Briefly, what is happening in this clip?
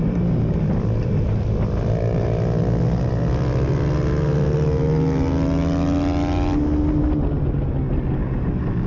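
Small dirt-track motorcycle engine heard from onboard, racing laps: the pitch climbs as it pulls down each straight.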